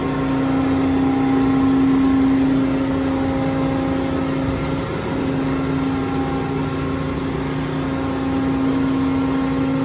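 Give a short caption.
Autec 260 rollover car wash machine running: a steady machinery hum from the moving gantry and spinning side brushes.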